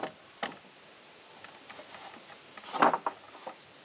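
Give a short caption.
Pressure-treated wooden deck boards knocking and clattering against each other and the sawhorses as they are set down and shuffled into place, in irregular knocks, some single and some short rattling runs.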